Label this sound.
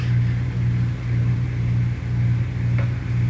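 motor hum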